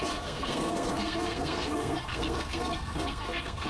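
Water running steadily in the background, a continuous rushing hiss.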